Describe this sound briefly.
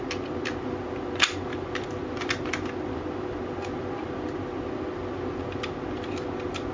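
Tokyo Marui Hi-Capa airsoft pistol being put back together.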